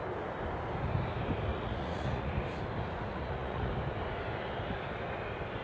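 Airbus A330-300 freighter's jet engines running at low taxi power, a steady distant rushing hum with no distinct events.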